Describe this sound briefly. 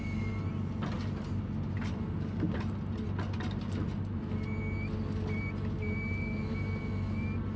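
John Deere 1010G forwarder's diesel engine running steadily, with a high whine that comes and goes.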